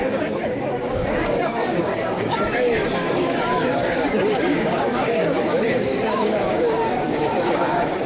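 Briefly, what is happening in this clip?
Crowd of spectators chattering, many voices overlapping in a steady babble.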